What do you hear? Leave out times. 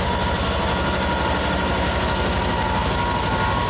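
Class 67 diesel-electric locomotive hauling passenger coaches slowly past, its engine running with a steady whine over the low drone.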